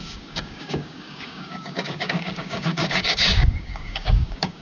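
Knife cutting raw catfish fillets into pieces on a plastic cutting board: scattered taps and scrapes of the blade through the flesh and against the board, with a low thump near the end.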